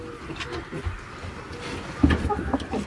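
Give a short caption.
A German giant rabbit chewing food taken from the hand.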